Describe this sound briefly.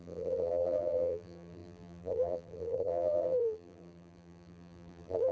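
White ringneck dove (puter) cooing over and over.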